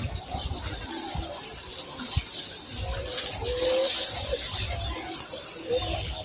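Steady high-pitched insect chorus of crickets chirring, with a faint short animal call near the middle and intermittent low rumbling underneath.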